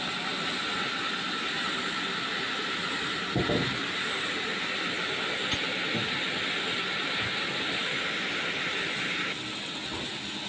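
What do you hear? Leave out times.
Sawmill log saw running steadily with a high, hissing machine noise as the log carriage works.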